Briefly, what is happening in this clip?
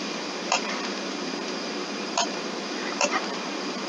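Computer mouse clicking.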